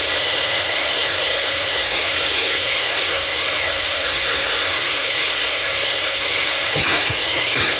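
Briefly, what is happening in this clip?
Steady frying sizzle of food in hot oil.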